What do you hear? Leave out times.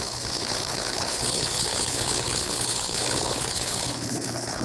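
Stick welding on a steel beam with a Lincoln AC-225 arc welder: the arc hissing steadily over a low hum.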